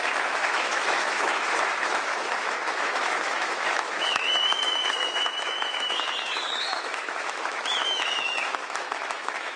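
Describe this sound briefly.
Audience applauding steadily, with a few high whistles rising above the clapping in the first two-thirds.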